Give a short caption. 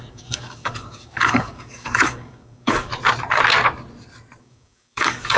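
Pages of a paper service manual being handled and leafed through: a string of irregular rustles and flaps of paper.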